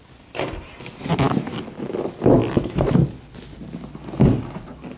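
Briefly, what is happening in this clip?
Cardboard packaging of an Apple Vision Pro being handled: the outer sleeve scraping as it slides off the box.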